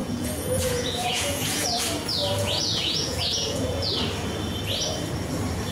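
A small bird chirping, a quick run of short downward-sliding chirps about one and a half to four and a half seconds in, over a faint low hum.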